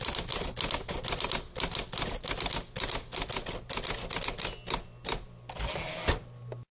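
Manual typewriter keys striking in quick, uneven bursts for about five seconds. A brief bell-like ring comes about four and a half seconds in, then a short rasping slide like the carriage return, before it stops.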